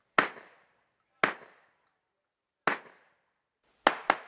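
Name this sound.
gunshot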